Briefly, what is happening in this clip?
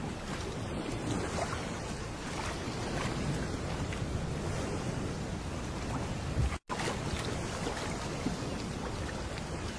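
Small waves lapping and washing up over a pebble shore.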